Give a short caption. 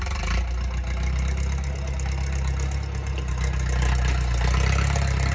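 Massey Ferguson tractor's diesel engine working under load while pushing soil with a front dozer blade. The revs ease off a few times and pick up again.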